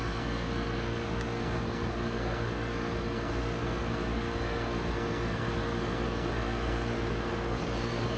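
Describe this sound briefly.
Inficon refrigerant recovery machine running steadily, its compressor pumping refrigerant out of the leaking circuit into a recovery cylinder, with an even hum.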